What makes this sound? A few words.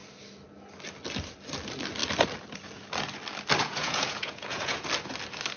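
plastic bag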